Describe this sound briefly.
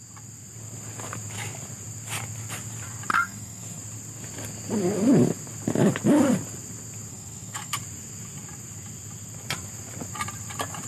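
A steady, high-pitched insect drone from the surrounding plantation, with scattered clicks and knocks from camp handling.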